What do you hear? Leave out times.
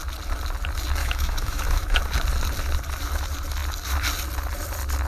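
Wind rumbling on the microphone of a moving camera, with a continuous crackling and rattling as it travels along a leaf-covered path.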